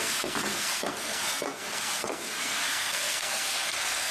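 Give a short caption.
Food sizzling in a hot frying pan as it is stir-fried.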